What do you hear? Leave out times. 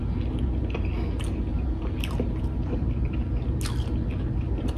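A person chewing a mouthful of soft food, faint, with scattered small wet mouth clicks and smacks.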